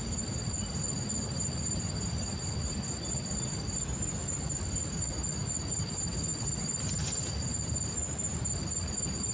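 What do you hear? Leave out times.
Insects shrilling steadily at a high pitch.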